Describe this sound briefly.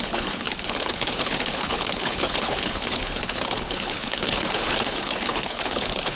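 Heavy rain hitting a car's roof and windshield, heard from inside the cabin as a dense, steady patter of drops.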